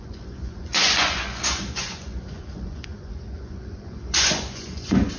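A flying propeller cat toy launched twice, about half a second in and again near the end. Each time there is a sharp snap followed by about a second of noisy whirring with a few more sharp clicks.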